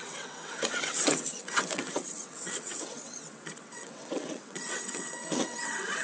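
Carisma SCA-1E Lynx electric RC scale crawler climbing over rock: a thin steady whine of motor and gears, broken by clicks and knocks of tyres and chassis on the stone. The loudest knock comes about a second in.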